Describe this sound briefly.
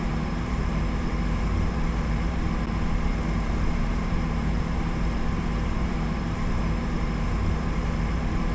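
A steady low droning rumble with several constant humming tones over an even hiss, flickering rapidly in loudness but never changing in character.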